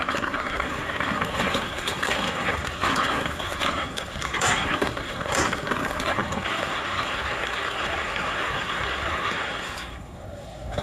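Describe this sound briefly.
A wooden spoon stirring sugar into diced peaches in an enamel saucepan, with scrapes and knocks against the pot.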